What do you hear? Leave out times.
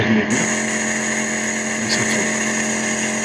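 Compressor nebulizer running: a steady motor hum with a hiss of air through the medicine cup as it turns saline into mist.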